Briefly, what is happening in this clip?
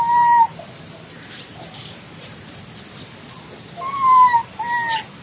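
Baby macaque giving short, arching, whistle-like whimper calls in a few bouts.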